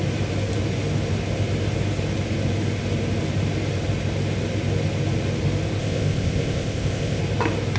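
A steady low hum and whir over a faint sizzle of onions frying in oil in a pan, with two light taps near the end.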